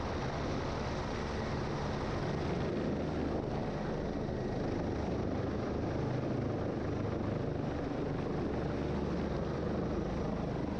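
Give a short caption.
Rescue helicopter's rotor and turbine engines running steadily, heard from inside the cabin with the side door open.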